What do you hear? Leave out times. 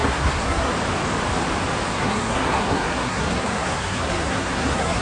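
Steady rushing outdoor background noise.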